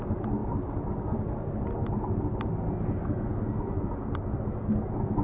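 Charter boat's engine running steadily under wind on the microphone, with a few light clicks over it.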